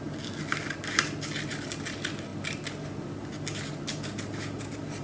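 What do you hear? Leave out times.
Small safety scissors cutting a piece of paper: a run of short, faint snips, coming in clusters as the shape is cut out.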